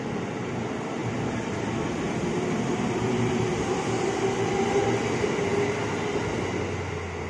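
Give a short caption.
KRL commuter electric multiple-unit train running along the platform track, a steady rumble of wheels and running gear with a faint motor whine. The sound swells.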